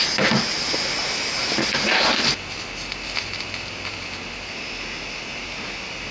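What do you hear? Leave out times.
Small tools and parts being handled on a workbench: a soldering iron, solder wire and a mini toggle switch being picked up and positioned.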